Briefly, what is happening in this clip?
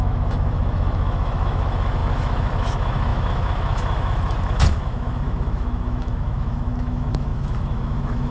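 Heavy-duty truck's diesel engine idling steadily.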